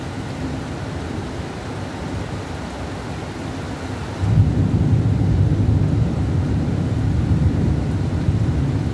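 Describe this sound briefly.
Heavy rain pouring steadily, with thunder rumbling low several times.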